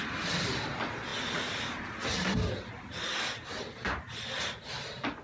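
A man breathing hard through repeated burpees, with a few dull thuds of hands and feet landing on a rubber gym floor, the loudest about two and a half seconds in.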